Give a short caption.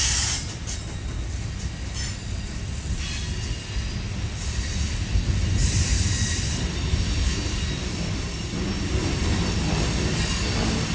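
Empty covered hopper cars of a freight train rolling past: a steady low rumble of steel wheels on the rails, with thin, high wheel squeals coming and going.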